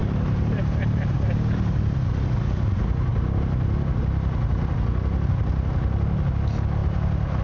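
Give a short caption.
ATV engine running under load, revving up and down, as the four-wheeler churns through deep mud and water.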